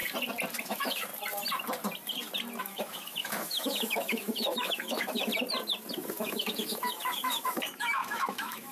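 Kampung (Indonesian village) chickens clucking, with many short calls overlapping throughout.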